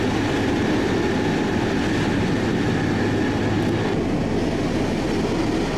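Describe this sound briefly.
SANY heavy road-building machine's diesel engine running under load with a steady rumble.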